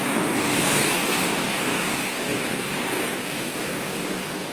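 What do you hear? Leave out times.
Sea water rushing and churning alongside a large ship's hull.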